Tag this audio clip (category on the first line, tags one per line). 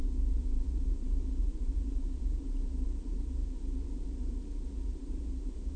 Sound effects > Objects / House appliances
field-recording
gong
percussion
hit
metallic
fence
metal
impact